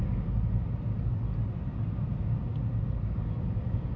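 Steady low outdoor rumble with a faint underlying hum, with no distinct event.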